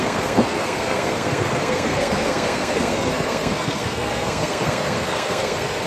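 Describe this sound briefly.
Sea surf washing onto a sandy shore: a steady, even hiss of breaking waves.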